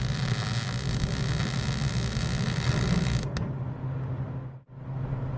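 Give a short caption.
Electric arc welding on the steel trailer frame: a steady hiss of the arc over a low hum.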